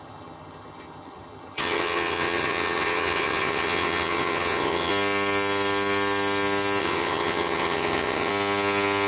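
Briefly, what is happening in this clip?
BAKU BK-3550 ultrasonic cleaner: a few clicks as its control buttons are pressed.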